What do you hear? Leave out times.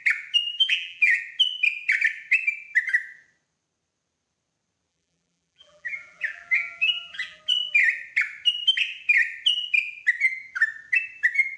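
Yellow-vented bulbul (trucukan) singing loud and clear.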